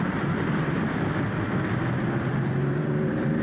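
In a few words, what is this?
fire hose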